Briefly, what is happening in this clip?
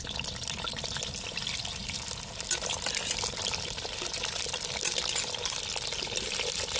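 Potato pieces sizzling as they fry in oil in a cast-iron cauldron, with the scrape and clatter of a slotted spoon stirring them.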